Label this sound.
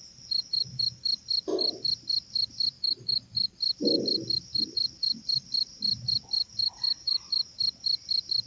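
cricket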